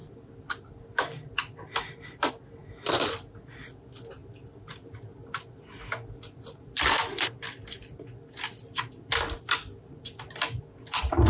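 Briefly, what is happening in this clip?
Lego bricks being handled and pressed together: scattered sharp plastic clicks at uneven intervals, a few in quick runs.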